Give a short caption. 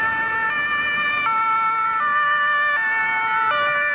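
German two-tone emergency sirens (Martinshorn) of ambulances and an emergency doctor's car responding. Several sirens sound at once, each alternating between a high and a low note and out of step with the others.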